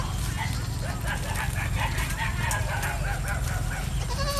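Short clucking calls, like farmyard fowl, repeat throughout over a steady low rumble. A goat bleats once near the end.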